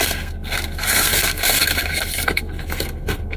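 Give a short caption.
Cardboard ice cream box being opened and a plastic-wrapped ice cream bar pulled out: irregular rustling, scraping and crinkling.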